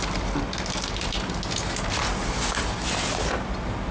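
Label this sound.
rustling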